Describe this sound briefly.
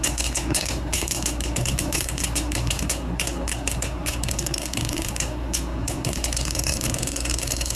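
Two Beyblade Burst spinning tops, Geist Fafnir and Turbo Spryzen, battling in a plastic stadium and striking each other again and again with sharp plastic clacks.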